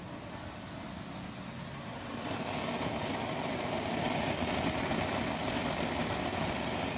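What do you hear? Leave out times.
Optical colour sorter running a primary sort on oats, removing hulls and black grains: a steady mechanical hum and hiss of its vibratory feeders, grain flowing down the chutes and air-jet ejectors.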